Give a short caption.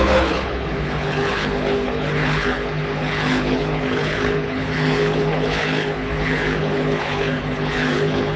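Monster truck engines running hard at high revs while a truck spins donuts on a dirt floor.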